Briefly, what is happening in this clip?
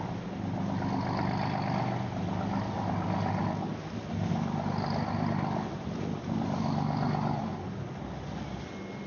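Small fishing boat's engine running at low speed.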